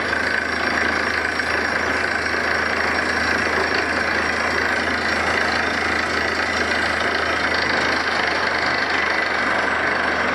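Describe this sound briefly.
Truck-mounted borewell drilling rig running steadily as it drills, a loud unchanging machine noise from its engine and the compressed air blowing dust out of the borehole.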